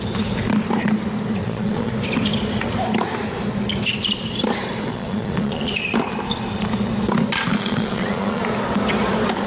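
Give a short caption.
Tennis rally on a hard court: a run of sharp ball strikes off the rackets and ball bounces, with short shoe squeaks, over a low steady crowd murmur.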